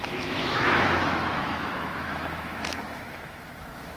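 A road vehicle passing close by: its noise swells to a peak about a second in and fades away over the next two seconds, with a couple of short clicks.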